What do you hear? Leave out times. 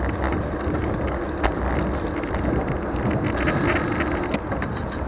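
Steady wind rush on the microphone with tyre and road noise from a moving bicycle, broken by a few light clicks.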